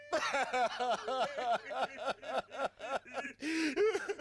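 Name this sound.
crying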